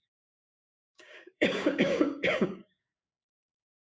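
A woman laughing briefly: a faint breath, then three short bursts of laughter, starting about one and a half seconds in.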